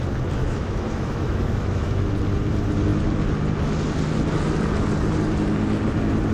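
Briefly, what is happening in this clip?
Engine and road noise of a moving vehicle: a steady drone with a wide rushing haze over it.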